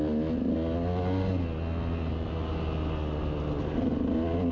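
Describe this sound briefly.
KTM motorcycle engine pulling along a dirt forest road, its pitch rising and falling again and again as the rider opens and closes the throttle through the gears.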